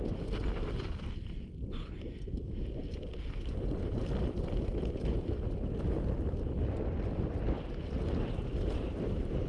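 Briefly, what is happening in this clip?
Heavy wind buffeting on a mountain-bike camera's microphone during a fast descent, with the tyres crunching over dirt and gravel and the bike rattling over bumps.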